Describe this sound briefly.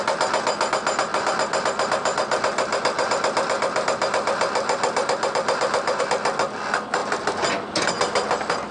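Excavator-mounted hydraulic rock breaker hammering its chisel into rock: rapid, evenly spaced blows in a steady run, broken by a few brief pauses.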